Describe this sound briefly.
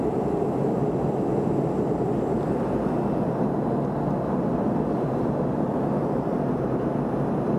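Steady cabin drone inside a McDonnell Douglas MD-80 airliner in flight: its rear-mounted Pratt & Whitney JT8D turbofans and the airflow past the fuselage, heard from a window seat.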